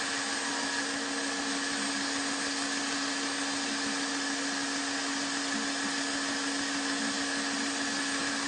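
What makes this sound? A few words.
machine motor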